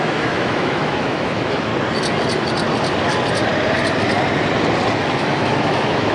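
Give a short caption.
Steady street traffic: motorbike engines running and passing on a busy city street.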